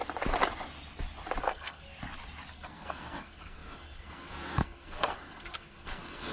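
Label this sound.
handling noise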